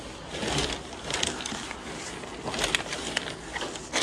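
Clear plastic bag crinkling and rustling as a hard plastic motorcycle top case is handled and pulled out of it, with light knocks of the case. The crinkling gets louder near the end.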